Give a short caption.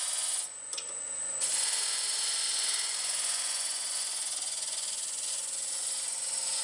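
Point tool cutting a chamfer into the mouth of an end-grain wooden insert spinning on a wood lathe at turning speed.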